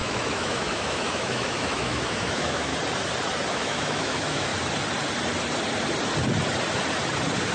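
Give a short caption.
Shallow mountain river rushing steadily over rocks and rapids.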